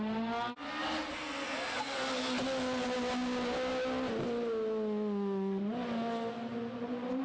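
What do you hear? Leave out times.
Rally cars driven hard, their engines at high revs, one car after another.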